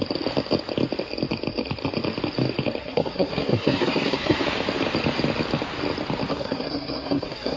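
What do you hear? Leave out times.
Shallow stream water burbling and gurgling over rocks: a dense, irregular bubbling that keeps going without a break, with a faint steady high tone underneath.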